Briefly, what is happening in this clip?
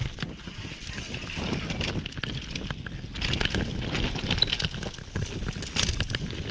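Electric mountain bike descending a bumpy dirt downhill trail at speed: a steady rumble of tyres and wind buffeting the bar-mounted microphone, with frequent sharp knocks and clatters from the bike over bumps and jumps.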